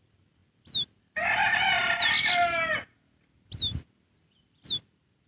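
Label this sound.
rooster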